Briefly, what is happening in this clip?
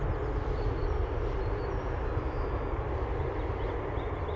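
Distant Airbus A350-941's Rolls-Royce Trent XWB engines running at taxi power: a steady jet whine over a low rumble.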